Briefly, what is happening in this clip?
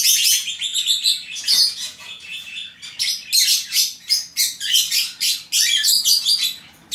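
Hagoromo (frizzle) budgerigars chattering in rapid high chirps and warbles.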